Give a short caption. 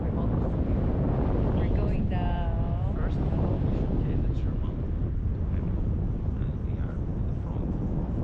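Wind buffeting the camera microphone as the tandem paraglider flies: a steady, loud low rumble of rushing air.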